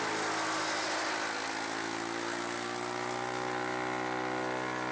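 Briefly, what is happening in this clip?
Tractor engine running steadily while driving a silage chaff cutter, with the cutter's high whirring and hiss as green fodder is fed in and chopped.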